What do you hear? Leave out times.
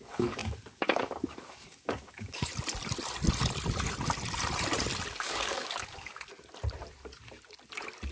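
Raw mutton pieces being washed by hand in water with turmeric powder: water sloshing and trickling, with scattered knocks from the handling.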